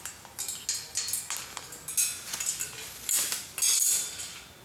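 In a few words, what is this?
birdcage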